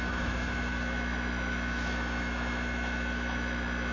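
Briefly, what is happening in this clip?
Steady electrical hum made of several unchanging tones.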